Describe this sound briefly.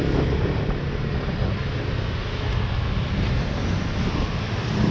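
AKT CR4 162's single-cylinder engine running as the motorcycle is ridden, its pitch rising and falling with the throttle, with wind rushing over the microphone.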